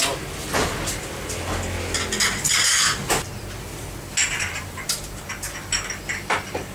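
Scattered light clicks and clinks, with a short burst of hiss about two and a half seconds in as the loudest moment, over a low steady hum.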